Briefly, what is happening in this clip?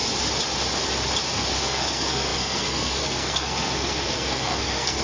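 Dry bean harvester running steadily: a constant engine and machinery noise while bean plants are carried along its rod conveyor.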